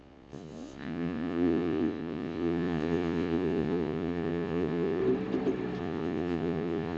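Outboard motor on a 2001 Triton TR 186 bass boat started about half a second in; it catches, rises briefly in pitch and settles into a steady idle.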